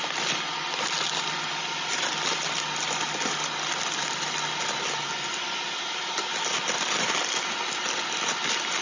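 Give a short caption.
Plastic instant-ramen packets crinkling and rustling as they are picked up and handled, in irregular crackling bursts.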